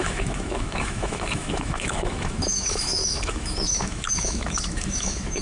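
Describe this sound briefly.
Close-miked eating: chewing and lip-smacking as rice and chicken curry are eaten by hand, with soft squelches of the food being mixed.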